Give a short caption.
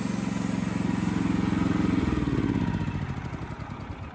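Kohler Command PRO 14 engine on a Wood-Mizer LX55 band sawmill running steadily at full throttle while its 10-degree SilverTip band blade cuts through an eastern red cedar log.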